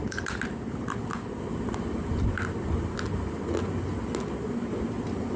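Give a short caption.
Thin, soft Kolkata clay-pot pieces being bitten and chewed.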